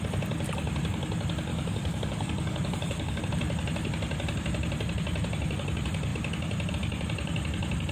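A fast-flowing muddy river rushing steadily past a fallen log, a constant low rumble with a hiss above it.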